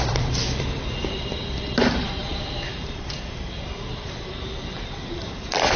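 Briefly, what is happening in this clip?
Three sharp cracks of a cricket ball striking a bat.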